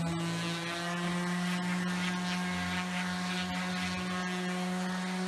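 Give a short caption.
Bosch orbital sheet sander running steadily against bare wood, its motor humming over a scratchy rubbing of sandpaper on a door stripped of paint.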